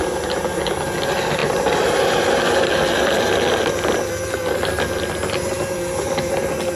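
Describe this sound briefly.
Budget 'Sweepin' Robot' robot vacuum running as it sweeps a tiled floor: a steady motor hum from its fan and brushes.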